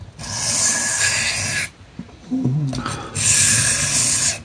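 Knife blade drawn slowly across a wet Shapton Kuromaku 1000-grit ceramic whetstone: two long, smooth, hissing sharpening strokes, each lasting a second or more, with a short pause between them.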